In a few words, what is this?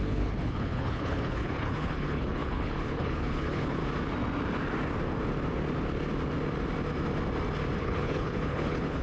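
motorcycle engine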